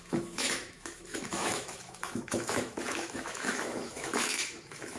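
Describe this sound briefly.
Hands handling and tearing open a taped courier parcel's plastic wrapping: irregular crinkles, rips and rustles with short sharp crackles throughout.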